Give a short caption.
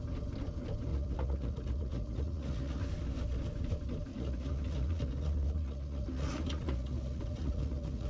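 Drain-cleaning machine motor running steadily with a low rumble while a clogged, grease-filled kitchen sink drain line is being cleared, with occasional clicks and knocks.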